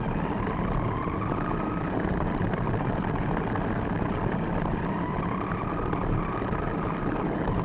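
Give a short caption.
RC car driving with the camera riding on it: a loud, steady rumble of wheels and chassis over pavement and grass, with a faint motor whine that rises at times.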